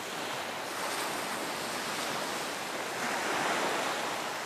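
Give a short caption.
Ocean surf washing on a shore, quiet and swelling in and out.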